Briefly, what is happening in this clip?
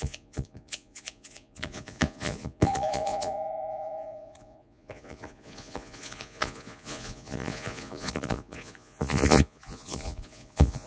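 A short loud beep.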